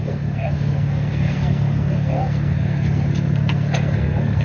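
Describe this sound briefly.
A steady low engine drone that grows a little louder. A few sharp knocks ring out over it.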